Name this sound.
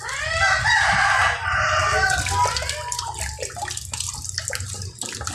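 rooster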